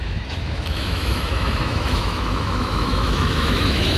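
Wind buffeting the phone's microphone outdoors: a steady, loud low rumble with an even hiss of street noise over it.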